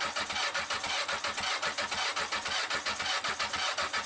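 Yamaha XJ900S Diversion's air-cooled inline-four being cranked over on its electric starter, a steady churning with an even pulse of about seven beats a second. It is being spun to check for a spark and to pump fresh engine oil round before it is started.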